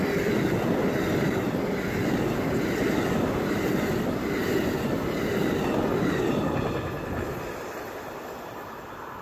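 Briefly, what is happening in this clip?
Amtrak passenger train with two diesel locomotives, its multi-chime air horn sounding two long blasts.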